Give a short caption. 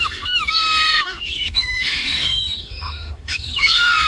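A flock of gulls calling over food in a dense, overlapping clamour of squeals and yelps.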